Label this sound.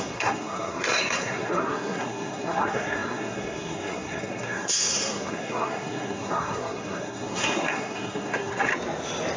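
hammer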